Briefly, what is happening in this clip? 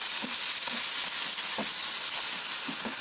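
Thin slices of raw beef sizzling in hot oil with sliced onions in a non-stick frying pan, being stir-fried with a wooden spatula. A steady loud hiss runs throughout, with small ticks and scrapes from the spatula and spitting fat.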